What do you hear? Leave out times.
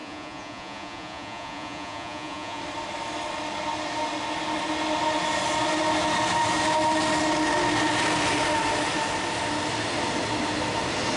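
Electric train moving off.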